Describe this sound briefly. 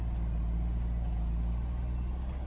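Logging truck's diesel engine running steadily as a low, even drone, heard from inside the cab as the loaded truck crawls down a steep grade.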